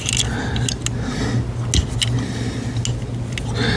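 Small sharp clicks and taps of fingers and fingernails handling a 1:64 die-cast VW Bug, working at its tiny hinged opening parts; the loudest click comes just under two seconds in.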